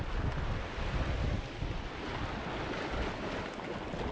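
Sea surf washing onto the beach, with wind buffeting the microphone: a steady rushing noise over a heavy low rumble.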